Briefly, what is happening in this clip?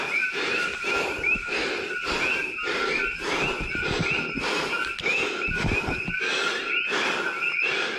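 Dense chorus of coqui frogs, many overlapping two-note chirps calling without a break.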